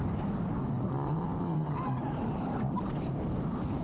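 Small motor of a bump boat running steadily under way, a continuous low drone.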